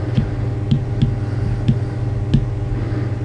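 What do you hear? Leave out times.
Light, irregularly spaced clicks of a stylus tapping down on a writing tablet as handwritten figures are drawn, about eight in all, over a faint steady hum.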